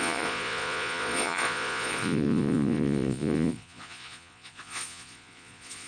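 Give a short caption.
Workshop metalworking: steel parts clink and knock a few times.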